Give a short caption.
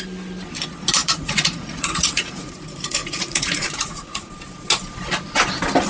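Scattered light clicks and knocks of hand tools and metal and plastic engine parts being handled on a bare diesel engine, coming in quick clusters with short pauses between.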